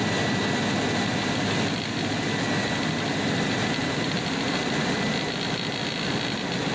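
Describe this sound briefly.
Single-engine propeller airplane's piston engine and propeller running steadily, heard loud inside the small cockpit, during the approach to land.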